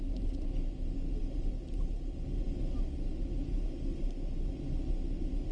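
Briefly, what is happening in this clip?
Boeing 777-200 taxiing with its engines at idle, heard inside the cabin as a steady low rumble with a constant hum.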